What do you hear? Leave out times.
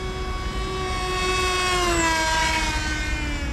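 Electric RC pusher plane flying past.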